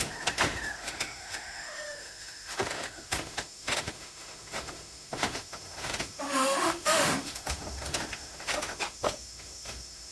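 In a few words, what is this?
chicken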